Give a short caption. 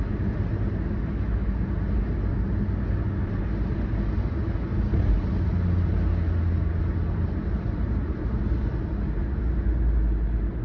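Car driving on a city road, heard from inside the cabin: a steady low drone of engine and tyre noise.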